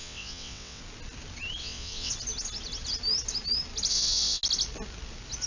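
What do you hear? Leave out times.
Small wild songbirds singing in the surrounding pine forest.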